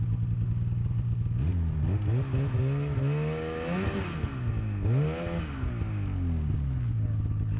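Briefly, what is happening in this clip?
Snowmobile engine idling.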